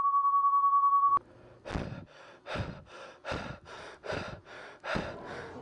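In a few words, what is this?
test tone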